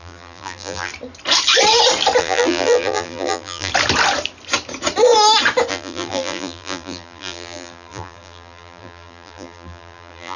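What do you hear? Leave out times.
A five-month-old baby laughing in about six bouts of giggles with quieter gaps between them, with bathwater splashing in a plastic infant tub.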